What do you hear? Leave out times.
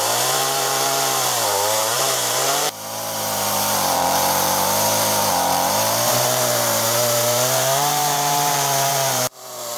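Chainsaw running at high revs while ripping lengthwise through a copper beech log in a chainsaw milling attachment.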